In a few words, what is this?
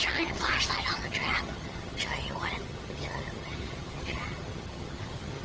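whispering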